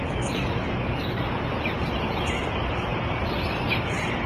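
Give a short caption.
Small birds chirping in short, scattered calls over faint, steady outdoor background noise.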